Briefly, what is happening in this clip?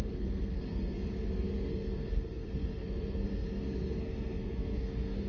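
Jet airliner cabin noise on the ground.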